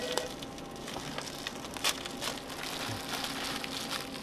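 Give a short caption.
Oreo cookies being tipped out of their plastic sleeve and dropped onto a paper-covered table: a run of light clicks and clatter as the cookies land on one another.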